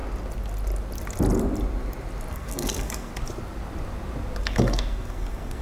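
Liquid clear ceramic glaze poured over an upside-down saucer, splashing and dripping into an enamel basin, with a few light knocks.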